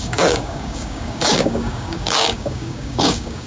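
A plush kitty-shaped hand sanitizer holder handled and squeezed right at the microphone, making four short soft rustling scratches about a second apart.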